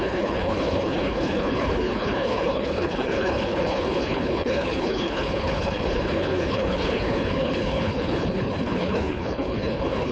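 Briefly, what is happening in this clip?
Open-top hopper cars of a CSX freight train rolling past at close range: a loud, steady rumble of steel wheels running on the rails.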